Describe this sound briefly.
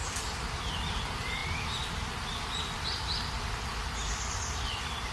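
Steady heavy rain with a bird calling several times over it, each call a few short chirps and a falling note.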